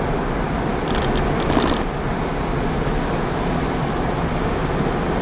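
Steady road and engine noise heard from inside a moving car. A quick cluster of light clicks comes about one to one and a half seconds in.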